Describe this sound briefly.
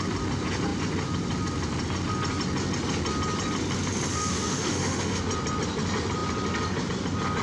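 Many diesel hydraulic excavators and crawler bulldozers working at once: a steady engine din with constant clanking of steel tracks and rock.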